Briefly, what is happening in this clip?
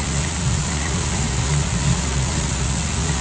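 CB base-station radio's speaker giving steady static hiss with a low hum underneath while no one is talking on the channel.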